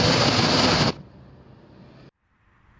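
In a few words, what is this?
engine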